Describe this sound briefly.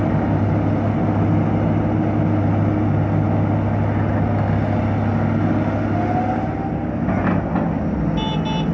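Kato HD700VII crawler excavator's diesel engine running steadily under load as it digs and loads soil, with occasional knocks from the bucket and soil.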